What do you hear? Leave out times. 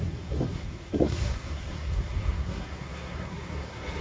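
A motor vehicle passing on the road.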